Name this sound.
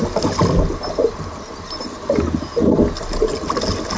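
kayak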